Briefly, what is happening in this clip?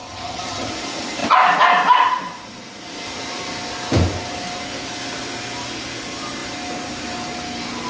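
Shetland sheepdog puppy barking at a running Roomba robot vacuum.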